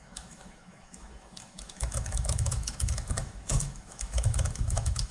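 Typing on a computer keyboard: a short pause, then a quick run of keystrokes with one key struck noticeably harder than the rest partway through.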